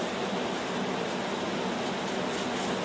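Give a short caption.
A steel wire brush scrubbing scale off a red-hot steel hammer head on the anvil, with short scratchy strokes in two spells. Under it runs a steady loud rushing noise with a low hum.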